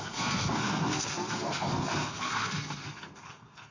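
Diesel engines of crawler pipelayers running under load, a rough, uneven mechanical noise that drops off about three seconds in.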